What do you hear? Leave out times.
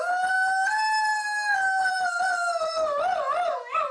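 Shetland Sheepdog howling.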